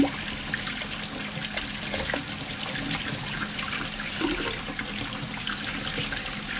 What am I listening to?
Wash hands
People wash the hands at the faucet.
Faucet, Hands, Wash